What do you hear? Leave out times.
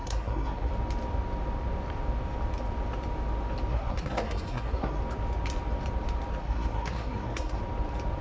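A person chewing a bite of a chicken Big Mac with a crispy breaded patty: faint, irregular mouth clicks and crunches. Under them runs a steady low background hum with a thin high tone.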